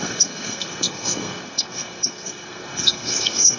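Marker pen squeaking on a whiteboard in a string of short, high chirps as figures are written, with a sharp tick a little under two seconds in.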